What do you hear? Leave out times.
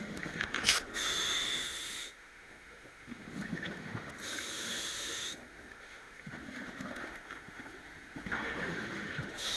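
Scuba diver breathing through a regulator underwater.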